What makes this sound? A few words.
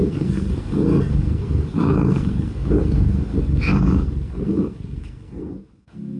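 cat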